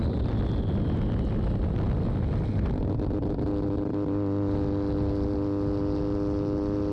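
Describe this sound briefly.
Turbocharged half-bridgeport 13B rotary engine pulling hard through the gears.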